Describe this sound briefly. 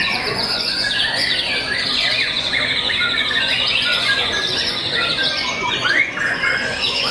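White-rumped shamas singing in a dense, overlapping chorus of whistles and trills.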